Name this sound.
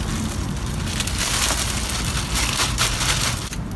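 plastic bag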